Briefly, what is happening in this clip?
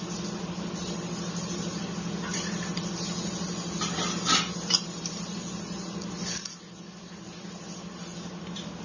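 Metal spoon stirring and scraping lontong and chicken curry in a ceramic bowl, with a few sharp clinks against the bowl, over a steady low hum.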